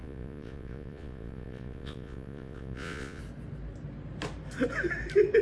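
Scattered light clicks and a brief scratchy rustle of pellet litter as a kitten shifts and digs in a litter tray. Then, from about four seconds in, a person laughing in short quick bursts.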